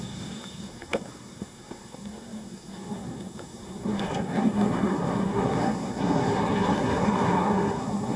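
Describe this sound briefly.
Air rushing over the camera microphone and tyres running on rough asphalt as the bike rides along.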